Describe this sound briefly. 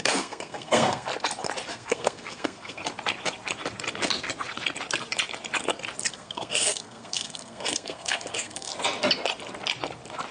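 Close-miked eating sounds: a person chewing and slurping saucy fried rice noodles.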